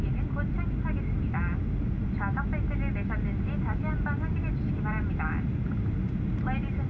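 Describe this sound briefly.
Steady cabin roar inside a Boeing 737 in flight on its descent: the low, even rumble of engines and airflow heard from a window seat over the wing.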